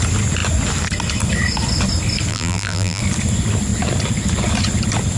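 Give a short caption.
Close-up eating sounds: chewing and lip-smacking, with sharp clicks of spoons against plastic plates. Insects chirp in short high trills in the background.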